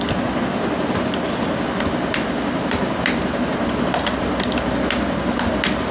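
Computer keyboard keys and mouse buttons clicking: a dozen or so single, irregularly spaced clicks over a faint steady background noise.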